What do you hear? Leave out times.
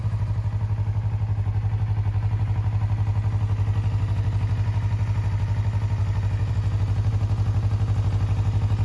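Yamaha YZF-R25 (2020) 249 cc parallel-twin engine idling steadily through an aftermarket muffler.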